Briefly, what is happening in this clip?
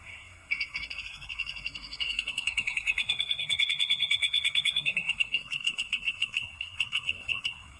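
White-rumped shama (murai batu) singing in long runs of very fast repeated notes, the rapid-fire 'tembakan' phrases.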